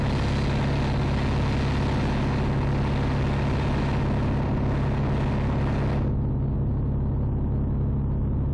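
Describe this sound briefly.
Light aircraft's engine and propeller droning steadily in cruise, heard inside the cockpit.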